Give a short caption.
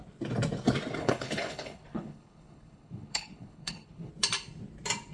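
A spoon tapping and scraping against a blender jar as blended coconut is knocked out into a bowl: a string of sharp irregular clicks and taps.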